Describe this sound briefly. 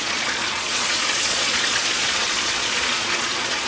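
Whole seasoned fish deep-frying in hot oil.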